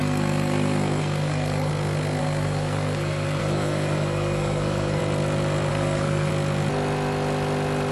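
Espresso machine's pump humming steadily while a shot pours from the spouted portafilter into two glasses. The hum changes tone slightly about six and a half seconds in.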